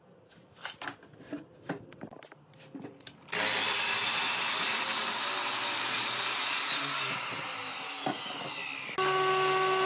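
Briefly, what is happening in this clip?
A few handling clicks.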